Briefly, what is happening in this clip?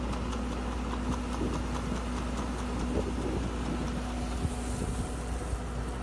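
A machine's engine running steadily at idle, a constant low hum.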